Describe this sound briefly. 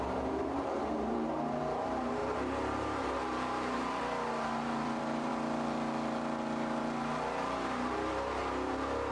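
Dick Landy 484-cubic-inch Hemi V8 with dual four-barrel carburetors running loud under load on an engine dyno.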